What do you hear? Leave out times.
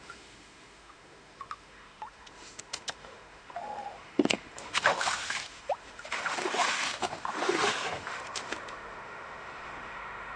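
Shallow stream water splashing and sloshing in irregular bursts as a person wades through it and reaches into it, over a steady trickle of flowing water.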